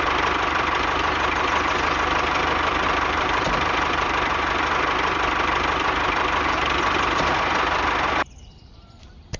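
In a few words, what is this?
toy tractor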